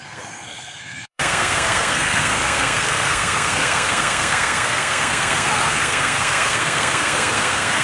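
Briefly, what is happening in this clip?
Turbulent floodwater pouring over a road edge and churning through rapids: a loud, steady rush of water that starts and stops abruptly.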